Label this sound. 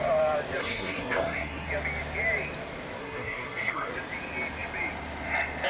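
vehicle engine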